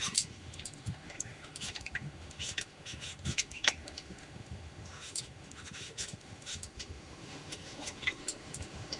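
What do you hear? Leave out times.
Raw green papaya being sliced against the upright blade of a bonti, the Bengali floor-mounted cutting knife: irregular sharp, crisp cutting clicks, with a faint background between them.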